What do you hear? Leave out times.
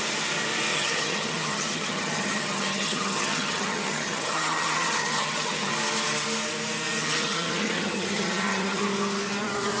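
A pack of Rotax 125cc two-stroke kart engines racing past, several engines at once, their notes rising and falling as the karts brake for corners and accelerate out.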